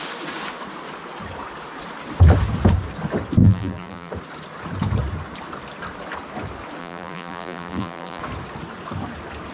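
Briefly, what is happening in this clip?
River water trickling and lapping at the bank and boat, with a few dull knocks.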